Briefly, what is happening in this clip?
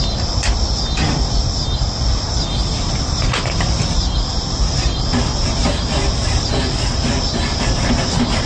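Steady high-pitched insect trilling throughout.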